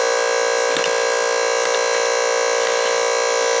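Small electric fuel pump running with a steady whine as it pumps fuel into the model jet's tanks, with a light click about a second in.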